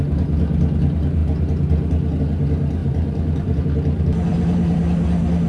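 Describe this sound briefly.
Chevrolet 327 small-block V8 on an engine dyno, running steadily and smoothly at low speed, purring like a kitten.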